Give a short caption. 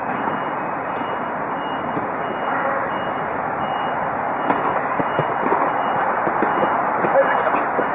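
Futsal game in play.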